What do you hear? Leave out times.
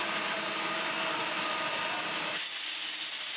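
Union Pacific 844, a 4-8-4 steam locomotive, standing and hissing steam steadily.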